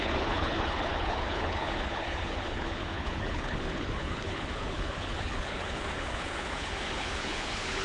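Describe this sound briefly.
Four-engine Boeing 747 freighter's jet engines at takeoff power, a steady roar as it rolls away down the wet runway through its own spray.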